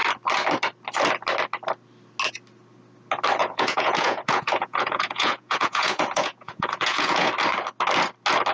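Lipstick and lip gloss tubes clattering and clicking against each other as a hand rummages through a storage bin. The clatter comes in quick, irregular bursts, with short lulls about two seconds in and near the end.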